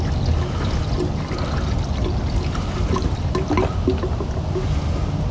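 Diesel fuel pouring in a steady trickle from a gas can into a diesel heater's fuel tank.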